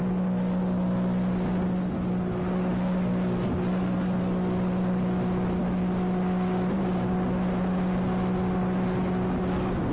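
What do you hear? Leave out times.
Jet ski engine running at steady high revs while planing, over the rush of water spray off the hull.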